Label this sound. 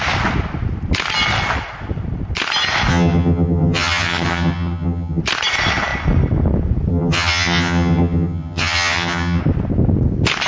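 gunshot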